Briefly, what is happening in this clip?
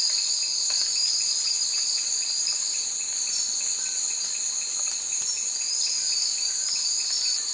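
Night chorus of insects in the rainforest: a steady high-pitched shrilling at two pitches. A faster pulsing trill sits beneath it in the first part, and faint scattered clicks come and go.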